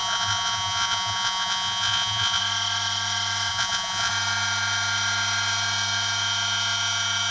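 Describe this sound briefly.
Electric motor of a homemade oil friction tester running steadily while its spinning shaft rubs metal on metal against a test sample loaded by 1 kg through a lever arm, in Castrol Edge Turbo Diesel 5W-40 oil. It gives a loud, unchanging whine with several high tones over a low hum.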